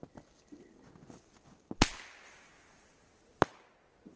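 A two-bang firecracker going off: a sharp loud bang about two seconds in, with a short echo dying away, then a second, quieter bang about a second and a half later.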